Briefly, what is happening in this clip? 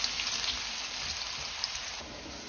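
Sliced onions dropped into hot oil in a wok, sizzling and crackling at once as they are stirred with a wooden spatula.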